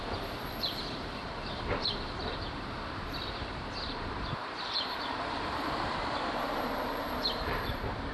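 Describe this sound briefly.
Gull chicks peeping.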